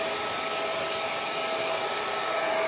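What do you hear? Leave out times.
Hand-held hair dryer blowing steadily, with a faint motor whine, drying a boxer dog's coat after a bath.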